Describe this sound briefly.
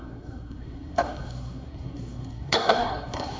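Two short clattering sounds.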